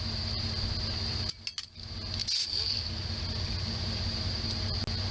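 Small pneumatic cutoff tool running, with a steady high whine, over a steady low hum; the sound dips briefly about one and a half seconds in.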